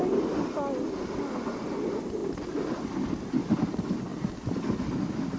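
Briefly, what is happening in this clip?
Dog sled running over snow: a steady rough scraping and rattling from the runners and sled.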